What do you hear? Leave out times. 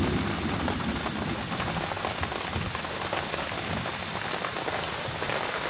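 Heavy rain falling steadily.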